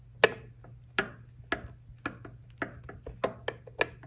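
A hand tool working a thread chaser into a threaded hole in a motorcycle hub: a series of sharp metal clicks, roughly two a second and unevenly spaced, as the tool is turned and repositioned.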